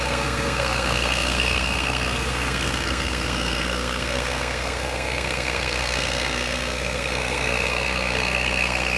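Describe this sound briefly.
Fiat 80-66 DT tractor's diesel engine running steadily as it works a flooded paddy with cage wheels and a rotavator. The sound fades gradually as the tractor moves away.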